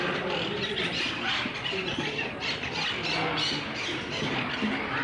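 Many captive parrots calling at once, a dense jumble of short overlapping calls.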